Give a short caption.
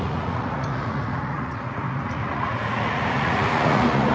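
Motor vehicle engine running steadily.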